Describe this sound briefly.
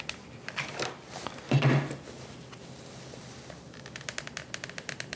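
Hands working a quilted faux-leather dust cover with a steel 1-2-3 block on a tabletop: three dull thumps spread through, with a run of small light clicks between the first two and softer ticking and rustling later.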